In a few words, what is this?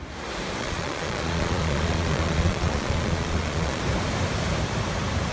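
ocean surf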